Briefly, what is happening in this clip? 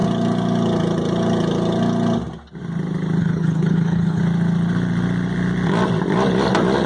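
Motorcycle engine idling through an aftermarket slip-on silencer, with the throttle blipped into short revs several times.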